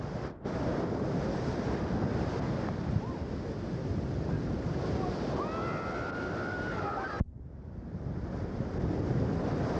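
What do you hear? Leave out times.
Ocean surf breaking and washing in around waders, with wind buffeting the microphone.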